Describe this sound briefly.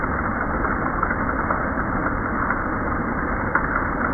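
Steady rain falling, with scattered drops tapping close by.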